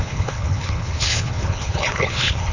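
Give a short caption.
Hooked catfish thrashing at the pond surface, with irregular short splashes of water over a low steady rumble.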